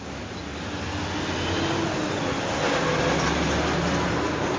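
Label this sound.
traffic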